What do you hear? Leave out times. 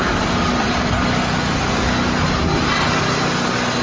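Steady city street traffic noise with a low, even hum.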